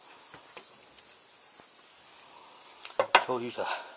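A few light metallic clicks of hand tools, then a sharp metal clink about three seconds in as a ring spanner is handled at the engine's timing belt end.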